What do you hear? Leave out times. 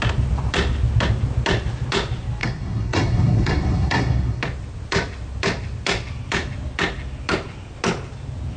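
Hammer driving nails into the wooden frame of a chair.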